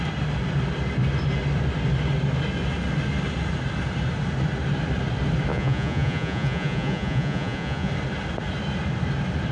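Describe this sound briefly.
Freight train of open wagons rolling past, heard from inside a car: a steady low rumble of steel wheels on the rails.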